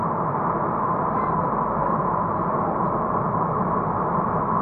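Steady cabin noise of a car driving at about 40 km/h, mainly tyre and engine noise picked up by a windscreen dash camera's small microphone; an even hiss with no changes.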